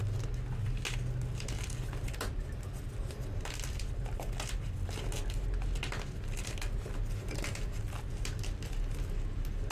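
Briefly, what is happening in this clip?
Crunchy Nexo blocks being squeezed and broken apart in bare hands: a run of sharp crackles and snaps as the pieces crumble.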